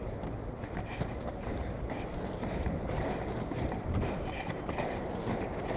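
Inline skate wheels rolling over rough pavement: a steady rumble with irregular clicks as the wheels cross cracks and joints.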